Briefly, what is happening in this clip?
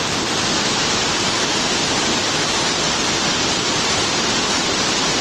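Spokane River near flood stage pouring over a dam and falls: a loud, steady roar of rushing whitewater.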